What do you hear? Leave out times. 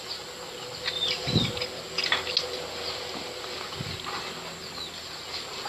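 Chickens clucking on and off.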